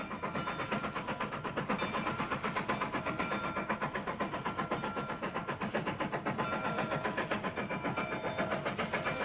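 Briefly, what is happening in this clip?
Steam train under way.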